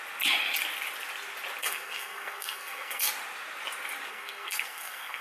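Wet mouth sounds of someone eating a sticky sweet and sour chicken wing: a few sharp, short smacks and squishes, roughly one every second or so, over faint room tone.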